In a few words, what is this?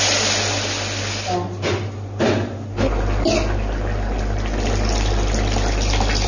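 pouring water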